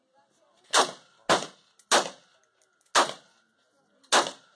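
Five gunshots from a firearm fired in quick succession, half a second to a second apart, each sharp crack followed by a short echo.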